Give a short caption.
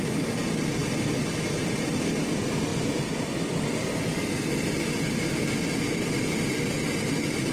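Hotpoint Ultima S-Line tumble dryer running a cycle: a loud, steady whir of motor and fan as the drum turns, tumbling a load of clothes.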